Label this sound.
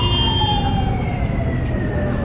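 siren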